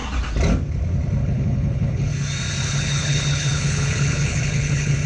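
Duramax turbodiesel V8 in a GMC Sierra Denali pickup cranked and started: it catches about half a second in and settles into a steady idle for warming up. A higher hiss joins the engine sound about two and a half seconds in.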